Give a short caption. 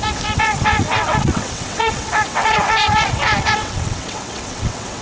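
A flock of swans calling, repeated short honking notes in scattered runs throughout.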